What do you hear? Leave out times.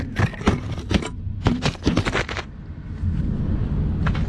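Close handling noise picked up by the drone's own GoPro: a quick run of sharp clicks, knocks and scrapes as the crashed FPV drone is grabbed and dragged over gravel and concrete.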